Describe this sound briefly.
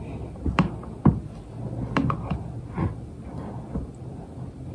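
Spoon stirring chili in a pan, with irregular clinks and knocks of the spoon against the pan.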